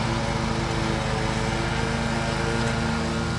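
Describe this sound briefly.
Engine of a zero-turn ride-on mower running steadily while mowing grass, a continuous drone.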